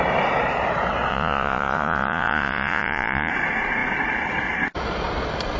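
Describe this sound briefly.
Gas camping stove burner running, fed by hose from a gas canister and heating a pot of water: a steady rushing hiss.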